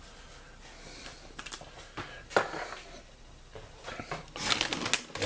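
Kitchen handling sounds while cooking. A single sharp click comes about two and a half seconds in, then a stretch of rustling near the end.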